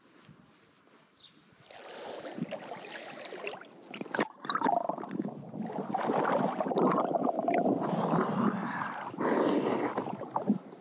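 Sea water splashing, sloshing and gurgling right at the microphone as a swimmer floats and moves, the camera at the water's surface. It starts about one and a half seconds in and is loudest in the second half.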